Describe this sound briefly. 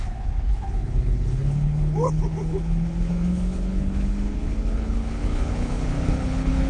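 1974 Dodge Monaco's V8 engine heard from inside the cabin under hard acceleration.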